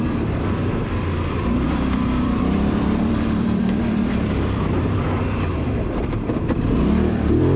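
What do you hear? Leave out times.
2021 Polaris Sportsman 850 ATV's twin-cylinder engine, heard from the rider's seat, revving up and easing off again and again as it is ridden.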